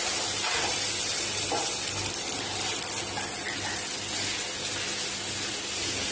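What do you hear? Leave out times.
Pancake batter sizzling in a hot greased non-stick frying pan on a gas burner as more batter is spooned in, with a few light taps of the spoon against the pan. A steady low hum runs underneath.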